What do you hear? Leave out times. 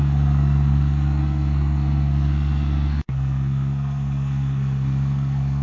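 Remote-controlled tracked flail mower (LV 800 Pro) running steadily, its engine holding an even note while the front flail head cuts grass.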